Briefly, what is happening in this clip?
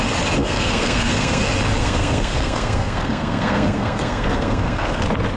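Wind rushing over the on-board camera microphone of a cross-country mountain bike at race speed, over a steady rumble of tyres on rough trail, with frequent sharp clicks and knocks from the bike.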